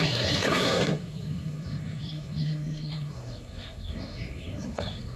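3D-printed robotic lawn mower running as it settles into its charging dock, cutting off suddenly about a second in as it powers down. Birds chirp faintly afterwards, and a single sharp click sounds near the end.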